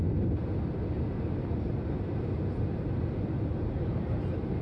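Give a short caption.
Steady cabin noise of an Airbus A320-family jet airliner on final approach, heard from a window seat beside the engine: engine and airflow rumble.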